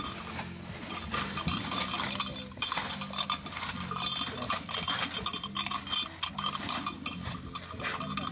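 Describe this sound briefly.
Bells on a young bull's body rope clanking in rapid, irregular bursts as the bull bucks and moves about.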